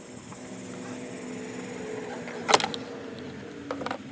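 Tools and engine parts being handled during reassembly of a crankcase ventilation filter housing: one sharp click about three seconds in, then a few lighter knocks near the end, over a steady low hum.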